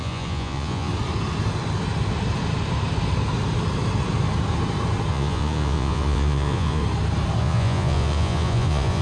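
1997 Ford Econoline 150 van engine idling steadily, heard up close in the open engine bay. It runs pretty smooth.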